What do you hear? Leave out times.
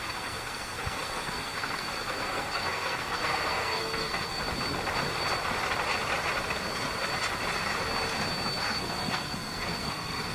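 Shay geared steam locomotive working past at close range, its engine and running gear clattering.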